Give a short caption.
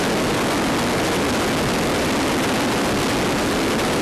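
Motorcycle cruising at highway speed: loud, steady wind rush on the microphone over the drone of the engine and road noise, unchanging throughout.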